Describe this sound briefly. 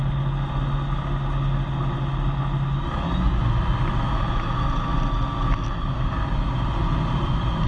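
Engine and propeller of a RANS S-7S light aircraft heard from inside the cockpit, running steadily.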